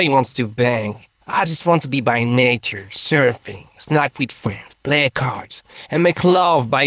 Speech > Solo speech
Surfer dude - I just want to be by nature
Subject : Recording my friend going by OMAT in his van, for a Surfer like voice pack. Date YMD : 2025 August 06 Location : At Vue de tout albi in a van, Albi 81000 Tarn Occitanie France. Shure SM57 with a A2WS windshield. Weather : Sunny and hot, a little windy. Processing : Trimmed, some gain adjustment, tried not to mess too much with it recording to recording. Done inn Audacity. Some fade in/out if a one-shot. Notes : Tips : Script : Everybody wants to bank, I just want to be by nature surfin’, snack with friends, play cards, and make love by the moon light with someone I understand and who understands me. You feel me?
2025, 20s, A2WS, Adult, August, Cardioid, Dude, English-language, France, FR-AV2, In-vehicle, Male, mid-20s, Mono, one-shot, oneshot, RAW, sentence, Single-mic-mono, SM57, Surfer, Tascam, VA, Voice-acting